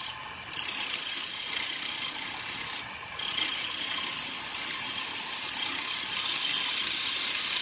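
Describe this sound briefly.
Hand-held turning chisel cutting into a log blank spinning on a homemade belt-driven wood lathe: a steady scraping hiss of shavings peeling off the wood.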